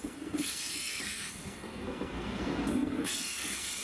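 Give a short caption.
Thalys high-speed trainset running slowly through curves and pointwork, its wheels squealing in high tones over a steady low rumble.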